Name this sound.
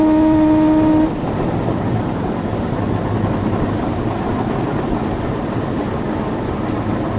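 train horn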